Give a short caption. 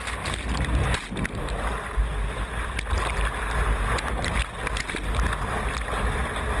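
Whitewater rushing and churning around a kayak, heard from a camera on the kayak's bow, with water splashing over the deck and a deep rumble buffeting the microphone.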